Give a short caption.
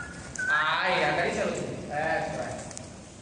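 A short held whistle.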